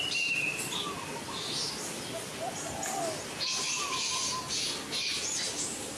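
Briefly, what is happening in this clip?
Birds calling.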